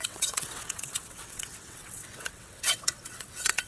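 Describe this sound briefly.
Cleaver and knife blades cutting into the crisp roasted skin of a whole spit-roasted pig: a run of sharp crackling crunches and clicks.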